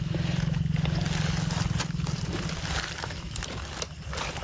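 Dry leaf litter and wet mud crunching and scraping as a hand digs into them, over a low pulsing hum that fades out about halfway through.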